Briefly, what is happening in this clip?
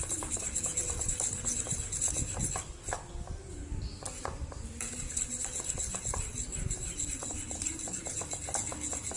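A fork whisking dalgona coffee mixture by hand in a bowl, its tines clicking rapidly and continuously against the bowl.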